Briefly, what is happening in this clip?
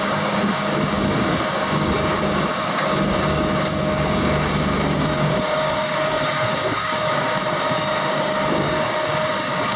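A service truck's Caterpillar 3126 diesel engine running steadily, with a steady high whine on top, while the Maintainer hydraulic crane on its bed slews around.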